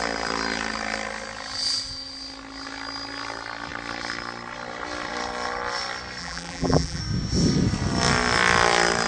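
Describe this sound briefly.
Mikado Logo 800 Xxtreme electric RC helicopter flying overhead: a rotor and motor drone whose pitch glides up and down as it manoeuvres.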